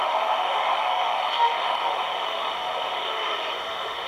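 Steady background hiss, with one faint short tick about one and a half seconds in.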